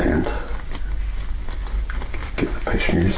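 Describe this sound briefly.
Medical glove crinkling and rubbing close to the microphone, a dense run of small crackles and rustles.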